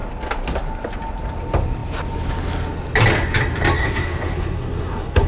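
A metal muffin tin is slid onto a wire oven rack, giving a short scraping clatter, with a few light clicks and clunks around it. Near the end the oven door shuts with a sharp knock.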